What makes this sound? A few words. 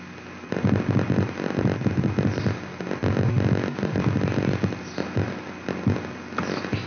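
computer mouse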